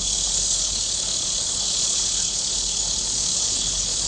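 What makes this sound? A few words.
cicada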